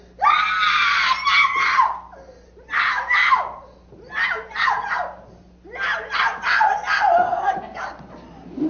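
A person screaming: one long, high-pitched scream held for nearly two seconds, then a run of shorter screams and shrieks broken by brief pauses.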